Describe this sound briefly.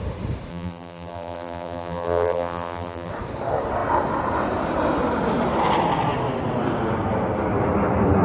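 Formation of jet fighters flying overhead.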